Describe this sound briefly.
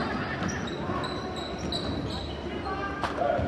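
Basketball being dribbled on a hardwood gym floor, a string of bounces over steady spectator chatter in an echoing gym.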